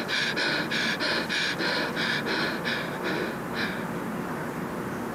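Quick, gasping breaths in a steady rhythm of about three a second, fading out about three and a half seconds in.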